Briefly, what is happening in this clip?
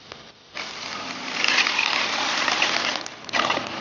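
Water pouring and splashing into a metal basin of soaked soybeans.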